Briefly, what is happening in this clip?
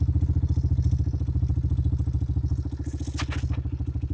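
ATV engine running while the quad drives along a dirt trail.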